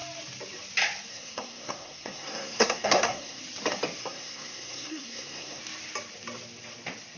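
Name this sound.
frying garlic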